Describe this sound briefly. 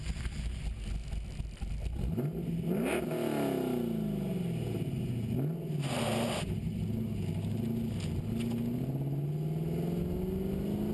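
Heads-and-cam LS1 V8 in a Pontiac GTO through a 3-inch true dual exhaust with an H-pipe and Borla Pro XS mufflers, heard from outside the moving car. For about the first two-thirds it drones at cruise under heavy wind rush on the microphone.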